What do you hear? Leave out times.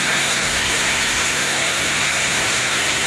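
Band sawmill running steadily: a continuous machine hum with the even hiss of the band saw blade and feed through the log.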